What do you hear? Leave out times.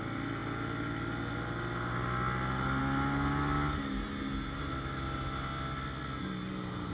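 Motorcycle engine under way.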